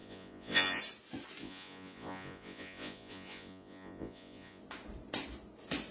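Hands handling a cardboard mini-helmet box and its packaging on a granite countertop: a short loud rustle about half a second in, then light clicks and taps.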